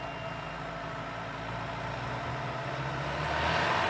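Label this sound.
tractor engine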